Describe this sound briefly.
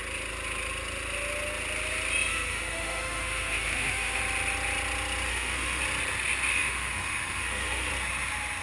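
Racing kart engine heard from onboard at speed, its revs climbing through each straight and falling away as the driver lifts for the corners, several times over.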